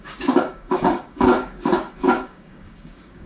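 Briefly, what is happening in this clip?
A mostly quiet room with an animal calling.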